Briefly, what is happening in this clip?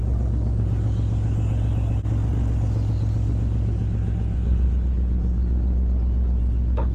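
LS V8 engine idling steadily with one whole bank of cylinders not firing, a misfire the owner traces to a loose ground wire on the cylinder head.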